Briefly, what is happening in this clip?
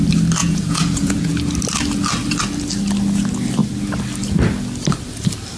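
Shiba Inu gnawing a bully stick.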